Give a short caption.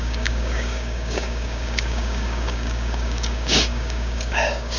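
Eating noises: disposable wooden chopsticks clicking against a bowl of noodle soup many times, with several short slurps and chewing of noodles, over a steady low hum.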